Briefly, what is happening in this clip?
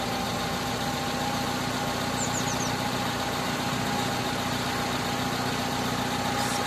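Light van's engine idling steadily, with a thin steady tone running above it.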